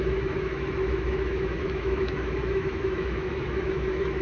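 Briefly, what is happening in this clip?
A steady mechanical hum with one constant mid-pitched tone and a low rumble under it, unchanging throughout.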